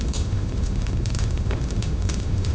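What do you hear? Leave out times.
Crackling fire: frequent irregular sharp pops and crackles over a steady low rumble.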